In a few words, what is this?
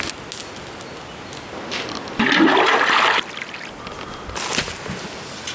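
water pot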